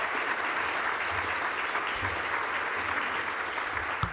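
Conference audience applauding: dense, steady clapping from a large hall of people.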